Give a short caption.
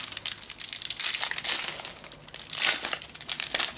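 A Panini Adrenalyn XL booster packet's wrapper being torn open and crinkled by hand.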